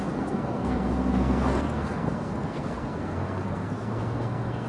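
City street traffic: a steady wash of vehicle noise with a low engine hum that shifts in pitch about four seconds in.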